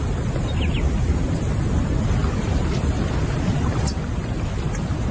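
Steady outdoor wild ambience with a few faint, short bird chirps, about half a second in and again near the end.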